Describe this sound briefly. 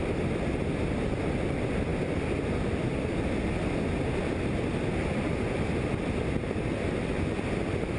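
Helicopter in flight heard from on board: steady engine and rotor noise.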